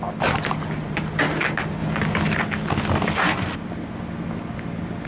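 A cat scuffling with a string caught on its tail: a quick run of scratchy scrapes and taps from its claws and paws, and from its teeth on the string, for about three seconds, then only a faint steady hum.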